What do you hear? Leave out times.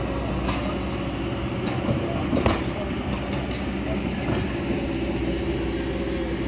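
Kobelco excavator's diesel engine running steadily.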